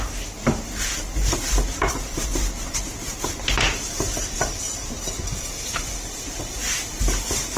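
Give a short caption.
Long, thin wooden rolling pin rolling lahmacun dough on a silicone pastry mat: soft rubbing with scattered light knocks of the pin.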